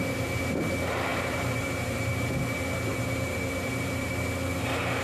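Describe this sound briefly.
Makino A88 CNC horizontal machining center running under power.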